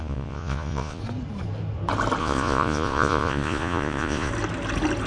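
A few light paper clicks as a tea sachet is taken from its box. About two seconds in, a thin stream of water starts pouring steadily into a ceramic mug holding a tea bag.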